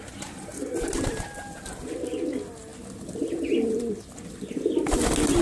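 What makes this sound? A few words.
pigeon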